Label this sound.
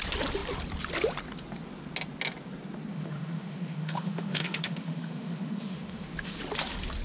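wind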